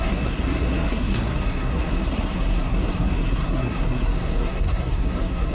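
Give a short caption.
Steady low rumble with a thin high whine, typical of the machinery of a parked airliner and its boarding bridge, with a few faint clicks.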